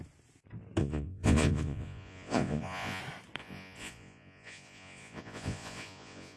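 Land Rover door being worked from inside: a run of metal clunks and knocks from the latch and door, the loudest about one and a half seconds in, with fainter knocks later.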